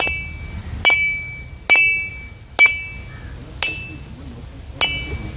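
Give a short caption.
A husked coconut being struck with a metal blade to crack the shell open.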